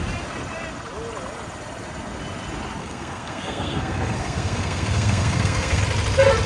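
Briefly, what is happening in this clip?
Traffic-jam noise: motorcycle and truck engines running at low speed close by, with people's voices in the background.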